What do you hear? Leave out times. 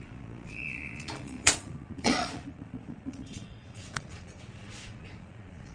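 Steady low background hum.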